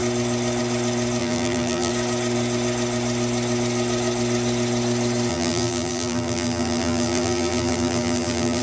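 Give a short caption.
Taig lathe running steadily, its spindle turning as a twist drill in the tailstock chuck bores into brass stock.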